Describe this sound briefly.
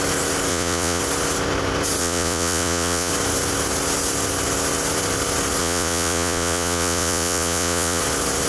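Paint spray gun hissing with compressed air as it sprays silver paint onto a bus's rear bumper, with a steady whistle under the hiss.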